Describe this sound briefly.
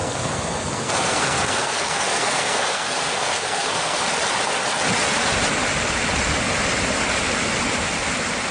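Mountain stream water rushing.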